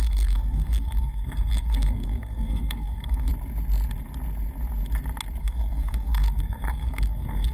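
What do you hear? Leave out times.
Wind buffeting the microphone of a bicycle rider's camera.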